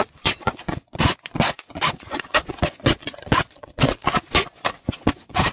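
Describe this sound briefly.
Clatter of a sheet-metal TV modulator case being handled and taken apart on a workbench.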